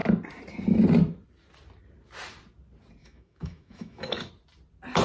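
Office chair parts knocking and clunking as the seat's tilt mechanism is worked onto the gas-lift cylinder and pressed down: a cluster of knocks with a dull thud about a second or two in, then a few lighter clicks near the end.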